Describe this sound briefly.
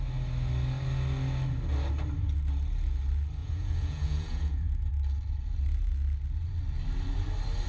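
Demolition derby vehicle's engine heard from inside its stripped cab, revving up and down again and again over a constant low rumble.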